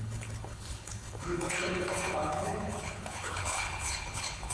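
Spoon clinking and scraping against a sieve and bowl while flour is sifted: a run of quick light metallic taps that starts about one and a half seconds in.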